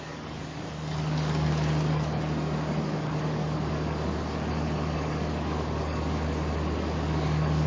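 A train pulling slowly along the platform, its machinery giving a steady low hum that gets louder about a second in.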